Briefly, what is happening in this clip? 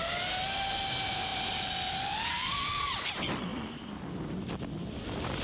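Five-inch FPV freestyle quadcopter's brushless motors (Lumenier 2206 2450kv) and three-blade props whining in flight, the pitch shifting with throttle.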